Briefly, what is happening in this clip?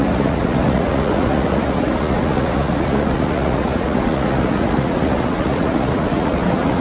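Steady rush of fast river rapids, white water pouring over rocks.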